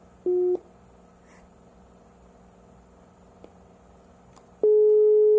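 Smartphone WhatsApp call tones: a short beep about half a second in as the video call ends, then near the end a louder steady tone lasting about a second, the ringback of an outgoing call that has not yet been answered.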